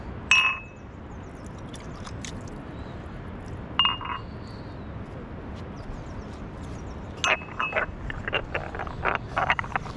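Glass tea mugs clinking as they are handled and washed: two sharp clinks, each ringing briefly, then a quick run of small knocks and rattles near the end as the glasses are rinsed and scrubbed.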